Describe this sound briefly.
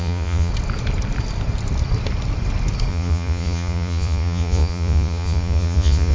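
Layered ambience: a steady low rumble of the watermill's water and turning wheel, sparse crackles and pops from a wood hearth fire, and crickets chirping in an even rhythm with a continuous high trill.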